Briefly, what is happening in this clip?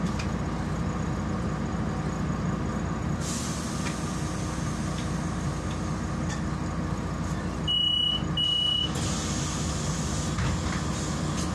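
Solaris Urbino 12 III city bus idling at a stop, heard from inside the cabin.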